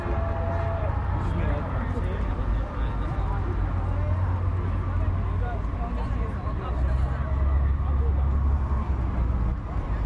Crowds and Traffic - 7th. Avenue, New York, NY, USA
Crowds cheering and traffic on 7th Avenue. Recorded with a Mix Pre 3 and 2 Beyer lavaliers.